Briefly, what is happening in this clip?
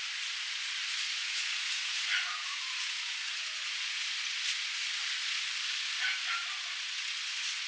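Fingers rubbing and scratching through hair and over the scalp in a close-miked head massage, heard as a steady high hiss.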